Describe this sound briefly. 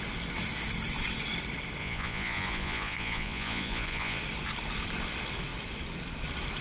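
Jet skis running on choppy sea, their engines mixed with water sloshing close by.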